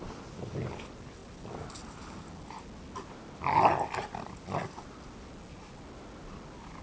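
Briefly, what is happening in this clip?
A Czechoslovakian wolfdog and a young Caucasian shepherd dog play-fighting, growling in short bursts.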